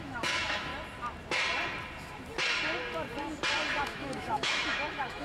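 A church bell tolling about once a second, each stroke ringing on until the next, with a group of people talking underneath.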